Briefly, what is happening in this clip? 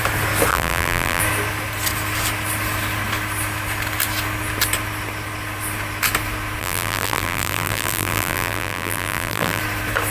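Hands handling a plastic tool case, a paper instruction manual and a plastic battery charger: scattered rustles, light clicks and knocks, with a steady low hum underneath.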